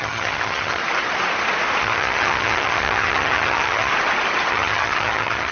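The band's last low note rings out briefly, then a live audience applauds steadily, the clapping thinning out near the end.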